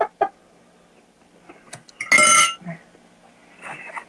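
A man's stifled laughter: a few quick snickers, then one loud, high-pitched squeal-like laugh about two seconds in.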